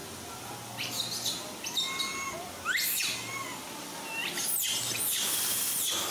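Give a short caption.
Young macaque crying.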